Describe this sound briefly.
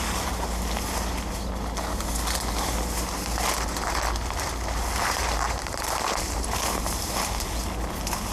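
Footsteps pushing through tall dry grass and reeds, with irregular rustling and crackling of the stems. Under it are a low wind rumble on the microphone and a faint steady hum.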